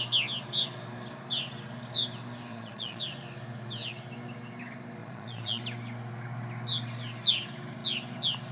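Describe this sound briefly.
Purple martins calling in flight over their colony.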